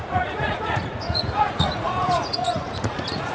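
A basketball bouncing on a hardwood arena court, several irregularly spaced thumps, over the steady background noise of an arena crowd.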